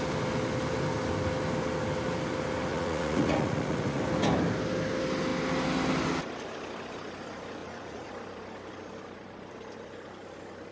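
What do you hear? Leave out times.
Grain auger running while wheat pours out of a hopper-bottom trailer's bottom gate: a steady mechanical hum over an even rushing noise.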